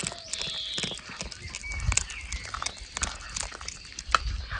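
Cat chewing a raw fish close up: an irregular run of small crunches and clicks as it bites.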